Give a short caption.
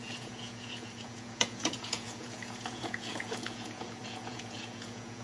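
A ladle stirring a stainless steel pot of pork soup.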